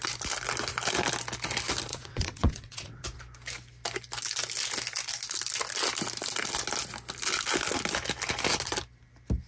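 Foil wrapper of a baseball card hobby pack being torn open and crinkled in a series of bursts, stopping about nine seconds in, with only faint handling sounds after.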